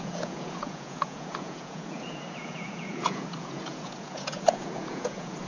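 Scattered small clicks and ticks from hands handling a fishing rod, reel and line, the loudest a little over four seconds in.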